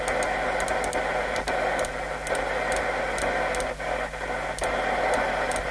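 A CB radio receiver's speaker hissing with static and foreign interference, with no usable signal on the channels. Light clicks come every half-second or so as the channel knob is stepped through the channels.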